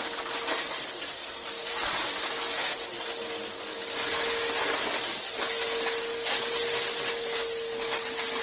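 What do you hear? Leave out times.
Bissell upright vacuum cleaner running over a shag rug: a steady motor whine under a loud airflow hiss, with frequent rattling clicks and crunching as sequins, beads and other small hard debris are sucked up through the nozzle.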